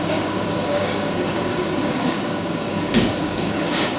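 Steady hum and hiss of kitchen ventilation, with a single sharp knock about three seconds in.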